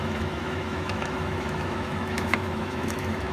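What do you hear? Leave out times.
A pot of apritada stew simmering under a steady hum.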